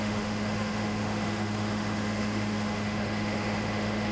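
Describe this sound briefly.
Helicopter in flight heard from inside the passenger cabin: loud, steady drone of the turbine engine and rotors, with a strong low hum and a faint high whine over it.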